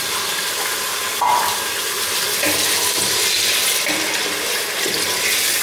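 Raw beef chunks sizzling as they start to fry in hot oil in an aluminium pressure cooker, stirred with a wooden spatula that knocks against the pot a few times. The loudest knock comes about a second in.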